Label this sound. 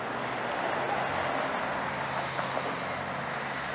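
sports car engine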